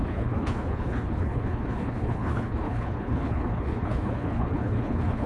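Tokyo Metro 03 series chopper-controlled train running, heard from inside motor car MoHa 03-212. There is a steady low rumble of the running gear on the track with a faint steady tone above it, and a sharp click about half a second in.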